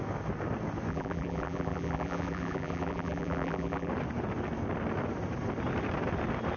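Wind rushing over the microphone of a Yamaha sport bike ridden at speed on the open road, with the bike's running noise underneath.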